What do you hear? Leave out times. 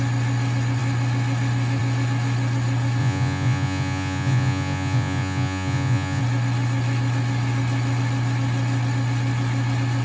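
Metal lathe running steadily while its tool takes a cut along a 12L14 leaded-steel bar, making a constant hum with a steady higher whine over it.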